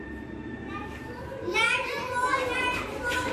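A group of young children's voices singing or chanting together, softer at first and louder from about one and a half seconds in.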